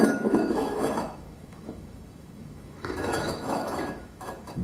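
Stainless steel dog bowl scraping and clinking on a wooden floor, with a light metallic ring, as a puppy shoves it about with nose and paw. It comes in two bouts, about a second and a half at the start, then again from about three seconds in.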